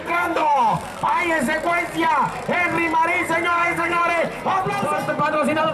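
Speech only: a man talking without a break, with no other sound standing out.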